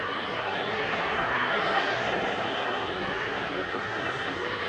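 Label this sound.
jet airliner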